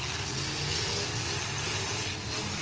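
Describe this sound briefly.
Many demolition-derby car engines running and revving together in a continuous din, their pitches rising and falling as the cars push and ram one another.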